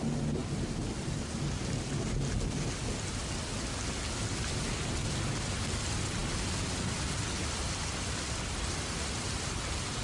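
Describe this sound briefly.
Steady rain falling over open rocky ground, with a low rumble underneath.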